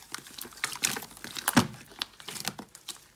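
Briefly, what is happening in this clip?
Blue slime being squished, pressed and kneaded by hands in a plastic tub, giving rapid, irregular sticky clicks and crackles.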